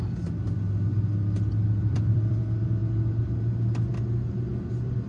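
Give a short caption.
Steady low rumble and hum inside the cabin of an Embraer 190 parked at the gate with its engines not yet started.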